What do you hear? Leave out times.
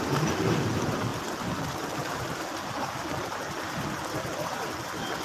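Steady hiss of rain and floodwater on a flooded street, with faint voices of people around in the background.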